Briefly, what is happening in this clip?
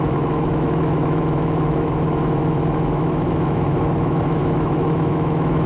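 A dirt modified race car's V8 engine heard from inside the cockpit. It runs steadily at low throttle.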